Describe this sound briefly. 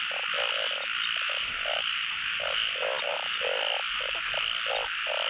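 Narrow-mouthed frogs (ueng) calling in a breeding chorus.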